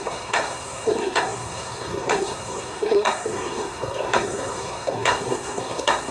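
Sharp clicks at a fairly even pace of about one a second, over a faint steady hum.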